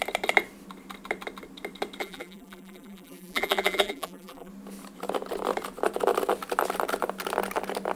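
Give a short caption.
Typing on a Norbatouch rπ keyboard with Topre-style rubber-dome switches (stock Novatouch domes, lubed sliders) under SA-profile keycaps.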